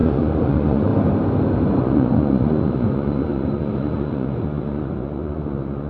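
City street background noise: a steady rumble of traffic that slowly fades over the few seconds, with a faint high-pitched whine.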